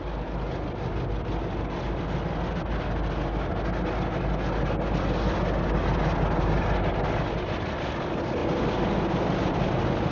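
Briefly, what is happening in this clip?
Class 33 diesel locomotive, its Sulzer eight-cylinder engine running under load, passing with a freight train of steel billets on flat wagons.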